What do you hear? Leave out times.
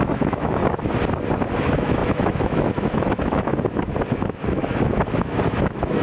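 Steady loud rushing of a moving vehicle with wind buffeting the microphone, mixed with road and traffic noise.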